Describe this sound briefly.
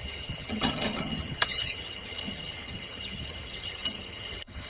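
Outdoor riverside ambience: a low gusty rumble of wind on the microphone and a faint steady high-pitched hum, broken by a few sharp clicks of a metal spoon against a frying pan.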